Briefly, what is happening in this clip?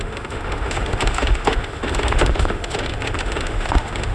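Mountain bike riding down a dirt and stony singletrack: tyres crunching over the trail, and the bike rattling with frequent small clicks and knocks. Under it runs a steady rumble of wind buffeting on the camera microphone.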